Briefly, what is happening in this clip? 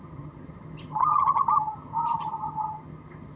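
Zebra doves (perkutut), a silver-morph bird and a local one, cooing in turn.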